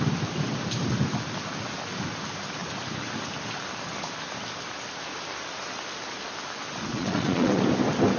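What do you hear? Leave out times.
Thunderstorm: steady rain with rolling thunder.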